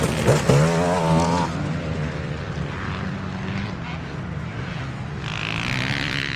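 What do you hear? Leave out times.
Off-road enduro motorcycles racing, their engines revving up and down with a buzzy, rising and falling pitch.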